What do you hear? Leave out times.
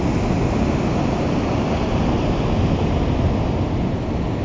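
Ocean surf washing in over the sand.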